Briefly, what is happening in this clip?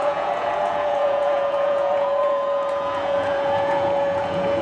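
Football stadium crowd noise during a goal celebration.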